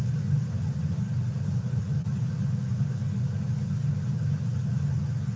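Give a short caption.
A steady low rumble of background noise, even and unbroken throughout, with no speech.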